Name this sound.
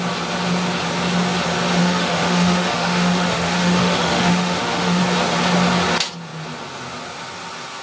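lathe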